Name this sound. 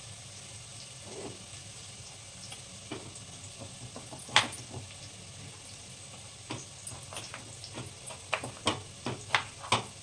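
knife chopping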